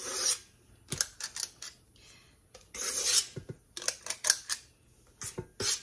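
A metal utensil scraping cake batter around a stainless steel stand-mixer bowl: two short scrapes, one near the start and one about halfway through, with light clicks and taps in between.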